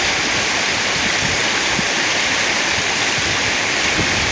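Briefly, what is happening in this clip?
A steady, even rushing hiss.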